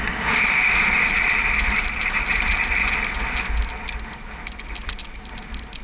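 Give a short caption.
Mountain bike rolling over a gravel fire road: tyre crunch and bike rattle, with gusty wind rumble on the camera microphone.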